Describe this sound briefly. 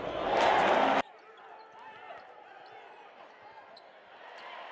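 Game sound from a college basketball arena: crowd noise and voices with a basketball bouncing on the hardwood court, in short stretches that swell and cut off abruptly from one clip to the next.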